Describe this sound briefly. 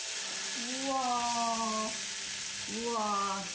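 Thick beef striploin steaks sizzling as they sear on a hot steel griddle plate.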